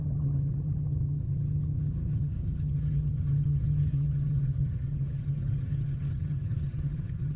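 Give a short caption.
The 1959 Triumph TR3A's four-cylinder engine running at low revs as the car is driven slowly.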